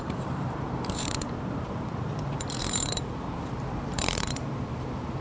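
Hand ratchet with a 7/32 Allen socket clicking in four short runs, about a second and a half apart, as countersunk Allen head screws on a tow-truck wheel lift are snugged down one after another. A steady low hum runs underneath.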